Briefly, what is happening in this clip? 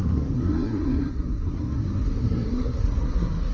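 Honda CB300R's 286 cc single-cylinder DOHC engine heard from the rider's seat while riding.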